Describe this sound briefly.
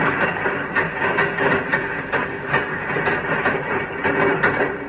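Railroad gondola car rolling down a hump-yard track, its steel wheels clicking and clattering over rail joints and switches above a steady hiss, on an old film soundtrack.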